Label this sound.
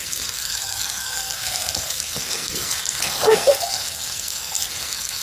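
running water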